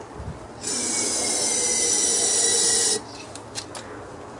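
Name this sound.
aerosol spray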